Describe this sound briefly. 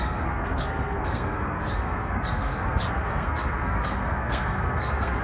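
Small birds chirping in the trees.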